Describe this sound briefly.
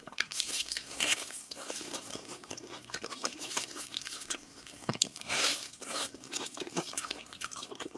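Close-miked eating: bites into and chewing of a sesame-seed-crusted, biscuit-topped bun with a soft yellow filling, with irregular crisp crunches all the way through.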